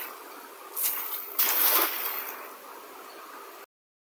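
A hand-thrown cast net (atarraya) landing on the river with a splash about one and a half seconds in, after a smaller splash at about one second, among water sloshing around a man wading waist-deep. The sound cuts off suddenly just before the end.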